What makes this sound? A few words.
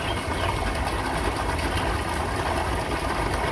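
machine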